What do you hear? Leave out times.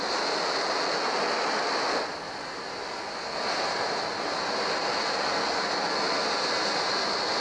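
Steady rushing, hissing noise like wind or surf from an old film soundtrack played backwards.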